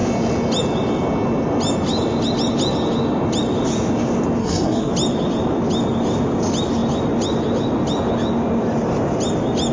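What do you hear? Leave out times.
Small birds calling in quick runs of short, high, falling chirps, repeated through the whole stretch, over a steady rushing background noise and a low hum that fades in and out.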